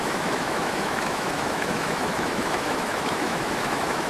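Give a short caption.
Shallow mountain stream rushing steadily over rocks and through a riffle: an even, unbroken water noise.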